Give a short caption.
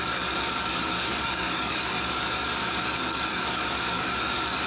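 Cincinnati No. 2 tool and cutter grinder running: the wheel is grinding a hardened lathe center true while the motorized work head spins the center. It makes a steady, even whir with several steady tones and no change in level.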